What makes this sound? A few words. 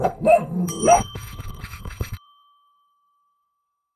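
dog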